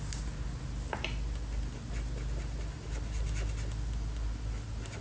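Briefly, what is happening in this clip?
Felt-tip marker scratching back and forth on paper while colouring in, with a few light taps.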